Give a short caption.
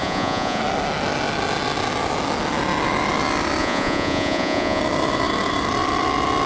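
Block surfacing machine's rotating cutter head taking a pass across the cast-iron deck of a Toyota 3VZ V6 block: a steady machining hiss with faint wavering tones. It is a clean-up cut to remove erosion and the rough factory finish so the head gasket will seal.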